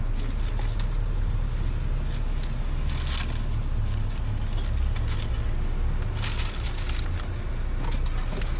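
Steady low rumble inside a car's cabin, with bursts of paper rustling and crackling from a food wrapper about three seconds in and again between six and seven seconds.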